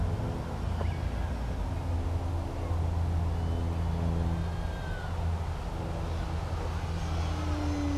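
Wind rumbling on the microphone over the faint drone of a Parkzone Focke-Wulf 190 model plane's electric motor, its pitch falling as the plane passes near the end. A few faint bird chirps.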